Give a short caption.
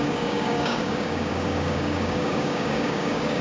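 Scharmann CNC horizontal floor boring mill running.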